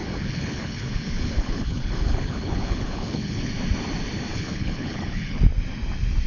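Wind buffeting an exposed microphone, with the steady hiss of a backpacking stove burning under a lidded titanium pot of water nearly at the boil. Two short low knocks come near the end.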